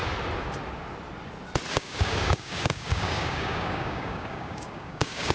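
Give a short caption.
Aerial firework shells bursting.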